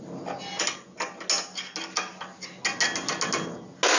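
Valve spring compressor being screwed down on a valve spring of a Greaves engine's cylinder head: a string of sharp metal clicks and scrapes, about two a second, with a louder clack near the end.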